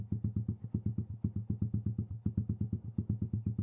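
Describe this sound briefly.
Modenas MR1 motorcycle's cold carburetted engine idling steadily through an aftermarket EPOWER Black Cobra exhaust while it warms up, a fast, even train of exhaust pulses with no revs.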